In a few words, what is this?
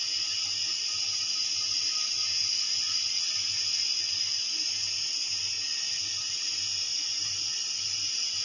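hiss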